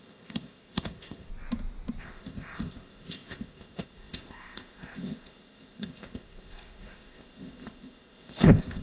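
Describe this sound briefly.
Scattered metal clicks and knocks from pistons and connecting rods being handled and fitted into a two-stroke outboard powerhead block.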